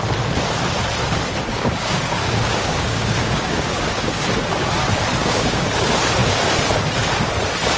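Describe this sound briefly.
Wind buffeting the microphone over choppy sea water from a small boat, a steady rushing noise with the wash of waves.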